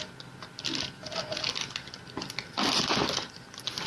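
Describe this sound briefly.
A kitchen knife scraping and cutting through a sheet of rolled-out dough on baking paper, with faint crinkling of the paper.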